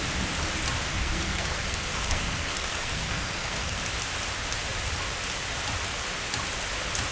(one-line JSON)
{"title": "Berlin Bürknerstr., backyard window - rain and thunder", "date": "2016-05-30 14:05:00", "description": "a light thunderstorm arrives\n(Sony PCM D50, Primo EM172)", "latitude": "52.49", "longitude": "13.42", "altitude": "45", "timezone": "Europe/Berlin"}